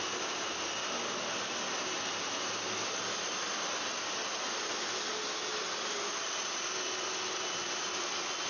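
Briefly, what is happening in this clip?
A motor-driven machine running steadily and loudly: a constant rushing noise with a high whine that wavers slightly in pitch, unbroken throughout.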